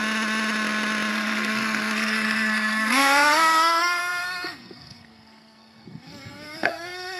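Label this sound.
RC nitro engine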